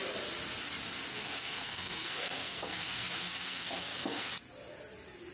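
Chopped onions, ginger and curry leaves sizzling in hot oil in a nonstick frying pan while a wooden spatula stirs them. The sizzle grows louder about one and a half seconds in and cuts off abruptly near the end.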